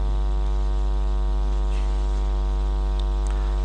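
Steady electrical mains hum: a low buzzing drone with many evenly spaced overtones.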